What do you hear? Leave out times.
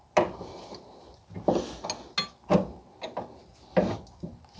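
Flare-nut wrench working a rusted brake line fitting loose at a rear brake caliper, with irregular metal clicks and knocks as it is turned in short strokes.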